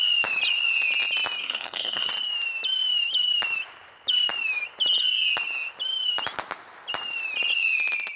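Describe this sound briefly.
A 91-shot Saturn missile battery firing in rapid succession.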